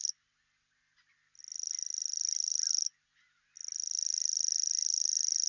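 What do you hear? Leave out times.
Common grasshopper warbler (Locustella naevia) reeling: a high-pitched, unbroken trill given in separate reels. There are two short reels.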